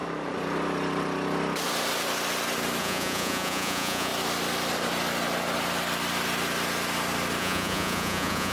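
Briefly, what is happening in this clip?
Westinghouse 3400 PSI gas pressure washer running steadily, its engine note under the hiss of the high-pressure spray hitting concrete.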